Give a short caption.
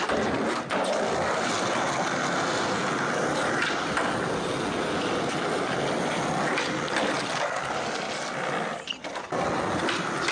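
Skateboard wheels rolling on a smooth concrete floor, a steady rumble.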